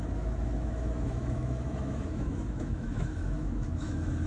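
Motorhome driving slowly, heard from inside the cab: a steady low engine and road rumble.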